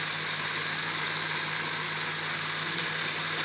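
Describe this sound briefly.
Electric countertop blender running steadily at full speed, its motor giving a constant hum as it purées whole chilies, garlic and cooking oil into a chili paste.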